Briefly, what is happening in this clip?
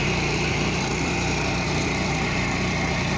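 The 7 HP single-cylinder petrol engine of a walk-behind power tiller running under load while its standard blades till weedy ground. The engine note shifts a few times as the load changes.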